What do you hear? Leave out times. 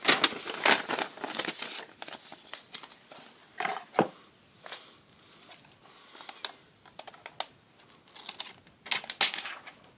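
Packaging being handled during unboxing: a cardboard box opened, a paper instruction leaflet unfolded and plastic wrapping taken off. Irregular bursts of rustling and crinkling with sharp clicks, with a few short pauses.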